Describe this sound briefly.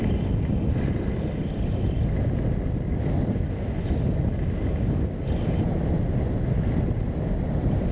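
Heavy wind buffeting a GoPro action camera's microphone while moving fast downhill on snow, mixed with the hiss and scrape of sliding over the snow.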